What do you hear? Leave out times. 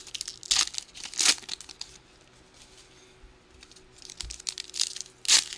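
Foil trading-card packs being torn open and crinkled by hand, in several short crackling bursts.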